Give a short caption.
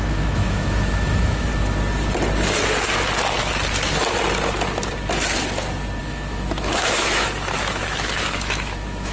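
A steady low machine hum from the running 3-ton-a-day tube ice machine.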